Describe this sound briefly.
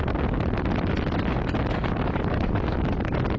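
Bass boat running fast on a lake: a steady, loud rush of wind on the microphone, mixed with the boat's engine and hull noise.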